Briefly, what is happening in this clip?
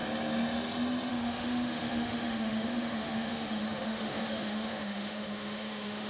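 Diesel engine of a Pro Stock pulling tractor held at steady revs.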